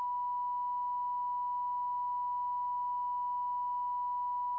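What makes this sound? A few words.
test tone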